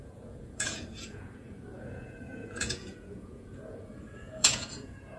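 Steel spoon clinking against steel bowls a few times as spoonfuls of milk are added to gram flour; the clinks are faint and spaced out, the loudest one about a second before the end.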